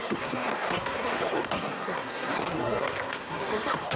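Skateboard rolling across skatepark ramps: steady wheel noise, broken by several sharp clacks of the board.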